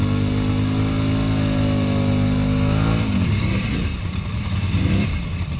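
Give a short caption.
Polaris 850 XP ATV's twin-cylinder engine revving and held at high rpm in deep mud.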